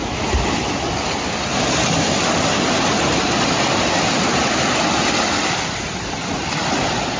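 Ocean surf breaking and washing up the beach, a steady rush of water. A wave surges in about two seconds in and the wash eases off after a few seconds.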